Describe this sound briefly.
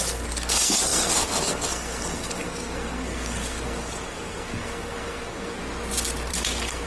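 Thick frost in a chest deep freezer being scraped and broken up with a plastic scraper and a gloved hand.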